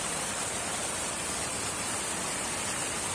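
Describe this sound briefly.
Fast floodwater pouring over a road and churning through roadside bushes: a steady, unbroken rush of water with a bright hiss.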